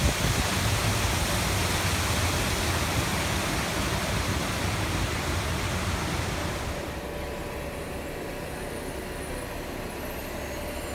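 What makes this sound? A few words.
traffic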